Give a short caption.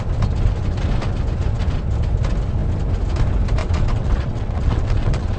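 Motorhome driving along a paved road, heard from inside the cab: a steady low rumble of engine and road noise with frequent small clicks and rattles.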